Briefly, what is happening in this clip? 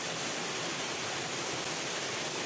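Waterfall and the rocky stream below it rushing over boulders: a loud, steady rush of water.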